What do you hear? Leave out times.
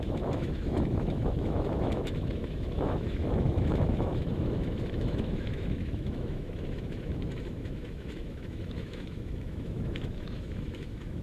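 Wheels of a dryland dog-racing rig rolling fast over a dirt and gravel track, with wind rushing over the microphone, as a husky team pulls it along.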